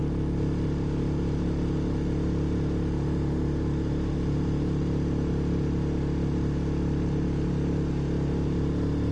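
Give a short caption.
Suzuki outboard motor running steadily while driving the boat.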